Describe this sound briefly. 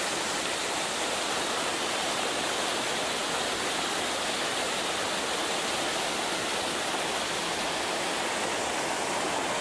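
Stream water pouring over a low concrete weir and rushing through a rocky channel below: a loud, steady rush.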